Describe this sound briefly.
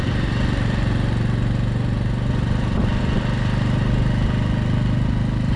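A motor vehicle's engine running steadily while driving, its pitch falling and rising a few times.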